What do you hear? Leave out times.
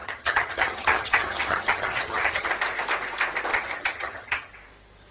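A large seated audience applauding a speaker up to the lectern.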